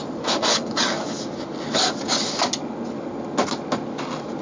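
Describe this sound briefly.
Plastic blister packaging and its paper card being handled and opened by hand: a run of sharp plastic clicks and crackles with short paper and plastic rustles between them.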